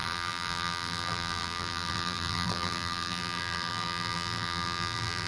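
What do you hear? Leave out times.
Electric beard trimmer running: it starts abruptly and holds a steady buzz.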